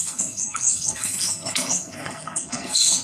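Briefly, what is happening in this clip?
Birds chirping in a quick run of short, high, falling notes.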